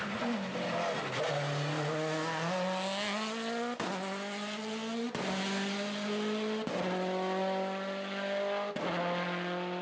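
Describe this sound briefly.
Racing car engines at full throttle, accelerating hard as each car passes one after another. The pitch climbs and drops again and again through a run of gear changes.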